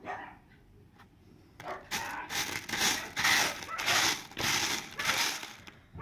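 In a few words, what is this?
gravel sifting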